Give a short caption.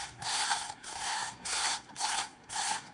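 A hoist lowering a heavy log in a lifting strap.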